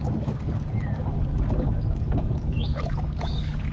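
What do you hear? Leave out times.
A small boat being paddled: the paddle dipping and swishing through the water with scattered knocks against the hull, over a steady low hum and a few short bird chirps.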